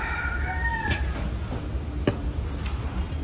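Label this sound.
rooster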